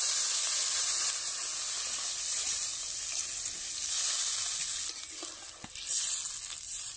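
Water poured into a hot karai of potato curry whose yogurt masala has been fried down dry, sizzling sharply as it hits the pan. The hiss is loudest at the start and swells again around four seconds in and near six. Near the end a metal spatula scrapes and taps the pan as the curry is stirred.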